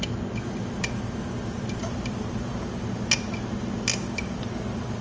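Light metallic clicks from a lock pick working the pins of a Schlage 6-pin large-format interchangeable core held under tension, a few scattered ticks with two sharper clicks about halfway through, over a steady low hum.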